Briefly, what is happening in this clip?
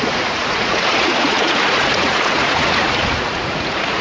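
Shallow surf washing in over a flat sandy beach, with small waves breaking close by.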